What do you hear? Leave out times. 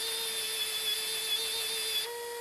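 A 6-inch bench grinder runs with a steady whine while a steel rod is scrubbed against its wire wheel, giving a hissing scratch.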